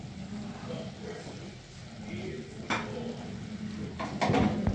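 Wooden spatula stirring thick cooked tomato chutney in a kadhai, scraping and knocking against the pan, starting about four seconds in. Before it there is a quiet stretch with a single click about two and a half seconds in.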